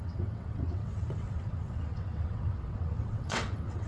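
A metal lock pick with a plastic handle set spinning on a wooden tabletop: faint background hiss, then one sharp knock of the pick on the wood about three and a half seconds in.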